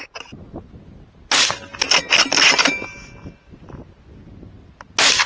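Two shots from a .308 Win bolt-action rifle, about three and a half seconds apart. Each shot is followed by a quick run of metallic clicks as the bolt is worked to chamber the next round.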